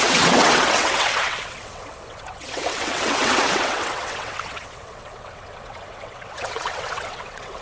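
Small waves washing onto a shore, rising and falling in three surges, the first the loudest.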